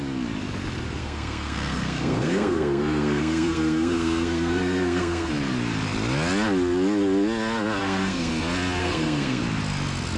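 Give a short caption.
2023 Honda CRF250R's single-cylinder four-stroke engine being ridden hard on a motocross track. The engine pitch climbs and drops over and over as the throttle is worked through the gears.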